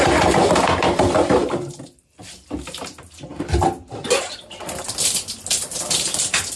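Water splashing hard in a stainless-steel cooking pot for about two seconds, then quieter splashes, clanks of the pot and water spilling as the pot is lifted and its water poured out.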